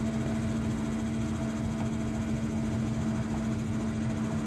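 Steady low mechanical hum, with one constant low tone and a fainter higher one above it.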